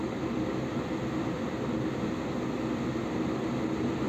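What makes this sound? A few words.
hiss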